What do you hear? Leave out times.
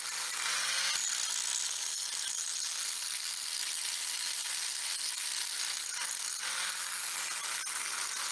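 Electric angle grinder grinding a thermite weld of a rail bond down smooth against the steel rail, a steady whine with the noise of the disc on metal.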